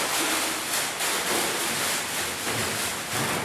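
Large black plastic garbage bag rustling and crinkling loudly as it is swung and shaken, then bundled down onto a desk.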